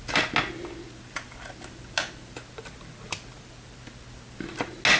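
A handful of separate sharp clicks and ticks from nickel-titanium leader wire and hooks being handled by hand while a small loop is cinched down; the loudest click comes near the end.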